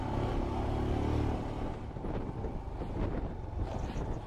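Motorcycle engine running steadily as the bike rides along a gravel track, heard from the rider's position. After about two seconds the even engine hum gives way to a rougher rumble with a few knocks and rattles as the bike rides over stones.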